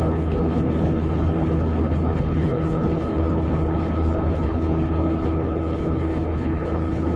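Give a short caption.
Airbus A320 cabin noise beside the wing-mounted jet engine in flight: a steady engine drone and airflow rush with a strong low rumble and a few constant hum tones.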